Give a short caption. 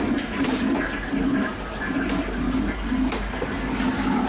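Toilet flushing: a rush of water that gradually dies away.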